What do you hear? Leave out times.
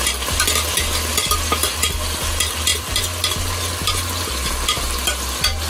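Canned mackerel in tomato sauce sizzling in hot oil with softened peppers, onion and tomato in a steel pot.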